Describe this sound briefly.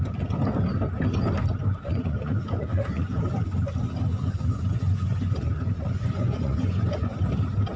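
Engine and road noise heard from inside the cabin of a moving Kolkata yellow taxi, a Hindustan Ambassador: a steady low drone with a faint steady high whine, and a few brief knocks or rattles.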